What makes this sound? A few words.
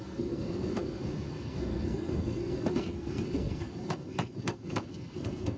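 steel bowl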